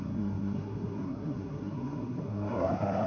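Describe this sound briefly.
Steady electrical hum from a Bridgeport Series I CNC milling machine.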